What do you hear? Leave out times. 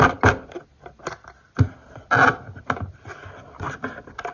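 Plastic blister packaging and cardboard backing card of a Hot Wheels car being handled and turned in the hands, giving irregular clicks and crackles.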